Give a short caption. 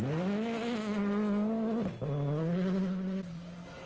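R5 rally car's turbocharged four-cylinder engine revving hard on a gravel stage. The pitch climbs and falls again and again as it shifts gears and lifts off for corners.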